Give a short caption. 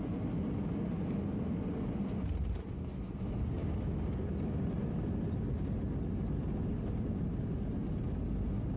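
Cabin noise of an Airbus A320-214 on short final, its CFM56 engines and the airflow making a loud, steady rumble with a low hum.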